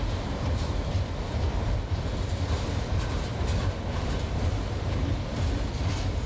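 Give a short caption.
Freight train of enclosed autorack cars rolling past at steady speed: a continuous, loud rumble of steel wheels on rail, with the clickety-clack of wheels over the rail joints.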